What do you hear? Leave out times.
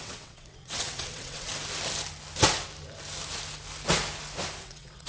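Cellophane and plastic wrapping crinkling and rustling as packs of foil balloons are shuffled and handled.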